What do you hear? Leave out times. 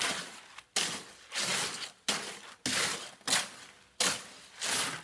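Mason's hoe working wet plasticized concrete in a wheelbarrow tray.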